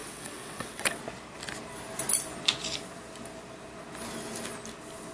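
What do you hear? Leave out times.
Takeout food packaging being handled on a table: a few sharp clicks and several brief crinkles of plastic and foil, over a faint steady hum.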